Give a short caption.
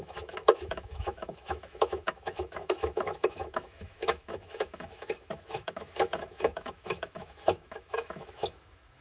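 Hands working plastic trunk-floor parts and fasteners around a car's spare-wheel-well subwoofer enclosure: irregular clicking, knocking and scraping.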